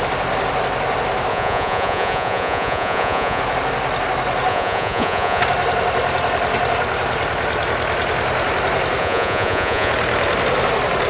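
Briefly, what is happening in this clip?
Farmall Super C tractor's four-cylinder gasoline engine running steadily under load as it drags loose dirt with a rear blade, growing louder as the tractor comes closer.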